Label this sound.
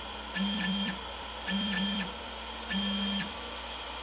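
stepper motor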